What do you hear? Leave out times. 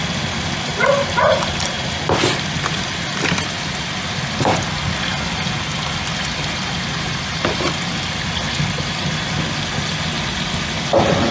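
A pot of chicken soup with chicken liver dumplings boiling.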